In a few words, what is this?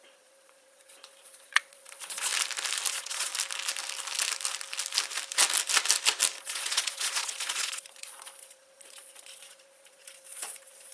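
plastic bag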